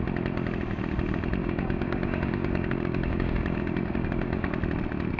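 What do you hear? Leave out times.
Mitsubishi TBE27 27cc two-stroke brush cutter engine running steadily at speed.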